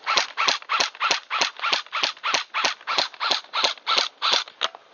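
ASG Scorpion EVO airsoft electric gun firing in semi-auto, a steady string of about sixteen shots at roughly three a second, stopping near the end.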